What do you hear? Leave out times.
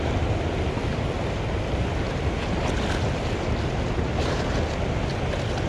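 Steady rush of turbulent river water pouring out of a dam's open flood gates, with wind buffeting the microphone.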